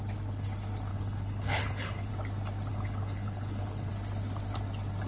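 Potato chunks being dropped and stirred into a pot of simmering meat curry gravy, the liquid sloshing and splashing, with one louder splash about two seconds in. A steady low hum runs underneath.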